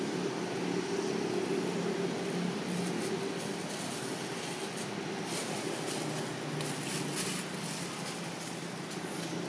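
Steady low mechanical hum, with faint scratchy rustles in the middle.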